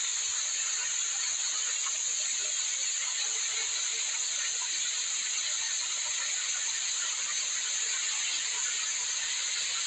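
Water of a small waterfall falling and splashing down a rock face: a steady, even hiss.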